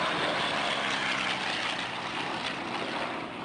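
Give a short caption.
Vought F4U Corsair's Pratt & Whitney R-2800 radial engine and propeller passing by, mixed with a smaller high-wing propeller plane flying alongside.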